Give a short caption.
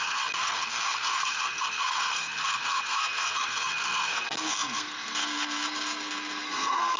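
A lathe chisel cutting into a spinning wooden blank, a continuous rough scraping as shavings peel off the wood.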